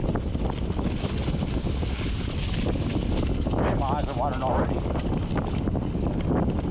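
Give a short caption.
Wind rushing over the camera microphone while a mountain bike rolls fast downhill over loose rock and dry grass, with steady rumbling and rattling from the tyres and bike.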